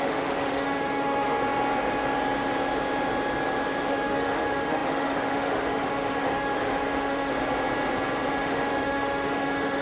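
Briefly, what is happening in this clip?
Steady machine hum and hiss with several fixed tones underneath, unchanging throughout, from a powered-up CNC lathe idling with no cutting going on.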